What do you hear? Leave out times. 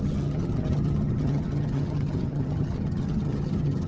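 MCI D4500CT motorcoach cruising at highway speed, heard from inside the passenger cabin: a steady low engine drone mixed with road noise.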